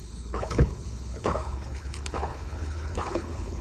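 Car door being opened: a sharp click of the handle and latch about a second in, then a few softer knocks, over a steady low rumble.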